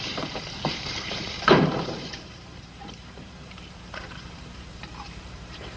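Pan being handled at a kitchen stove: a hiss with light clinks, one thump about one and a half seconds in, then faint scattered clicks.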